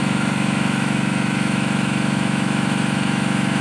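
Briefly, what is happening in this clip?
Small engine-driven water pump running steadily at an even pitch, drawing water from a bored well to clean it out.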